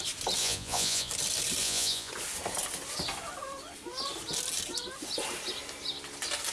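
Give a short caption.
An 8 mm thread being tapped into a lathe mandrel by turning the mini lathe's chuck by hand, with the tap held in the tailstock drill chuck.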